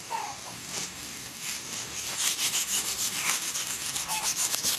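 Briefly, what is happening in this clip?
A freshly quenched steel knife blade being rubbed hard with a cloth in fast back-and-forth strokes, a rasping scrub that cleans the scale off after hardening.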